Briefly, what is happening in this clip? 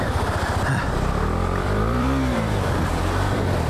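Motorcycle engine revving as the bike is pushed and ridden up out of a rocky stream crossing.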